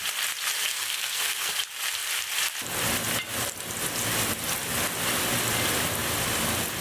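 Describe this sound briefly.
Hot oil sizzling and crackling in a pan as food fries, a dense spatter of pops.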